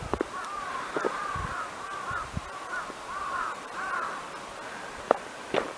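A bird calling in a quick run of about ten short arching notes, with footsteps in snow near the start and again near the end.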